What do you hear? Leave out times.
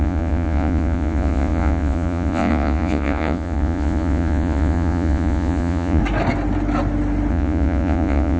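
Hidromek 102S backhoe loader's diesel engine running steadily while its backhoe bucket scrapes and digs into soil.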